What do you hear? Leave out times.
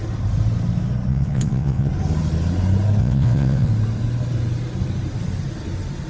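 A 2015 Buick Verano's engine running at idle, heard from inside the cabin.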